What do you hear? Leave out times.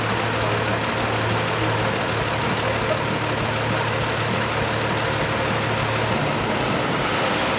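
School bus engine idling with a steady low hum.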